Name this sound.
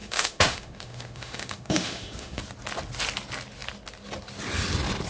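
packaging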